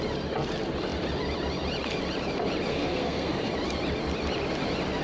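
Steady wind buffeting the microphone and water moving along a drifting boat's hull, over a low, pulsing rumble. A couple of faint knocks come through.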